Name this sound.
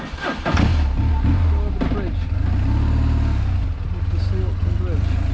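motorcycle engine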